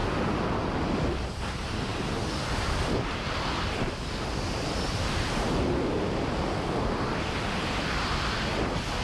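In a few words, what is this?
wind noise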